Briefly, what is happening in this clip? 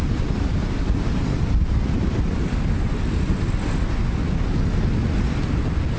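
Steady low rumbling wind noise on the microphone, as from riding a bicycle, with no break or change.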